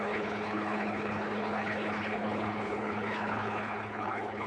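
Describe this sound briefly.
Leaf blower running steadily at high speed, its engine holding one steady pitch over the rush of air.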